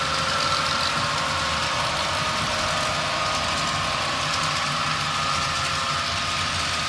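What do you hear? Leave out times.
Model freight train of covered hopper cars rolling along the layout track over a truss bridge.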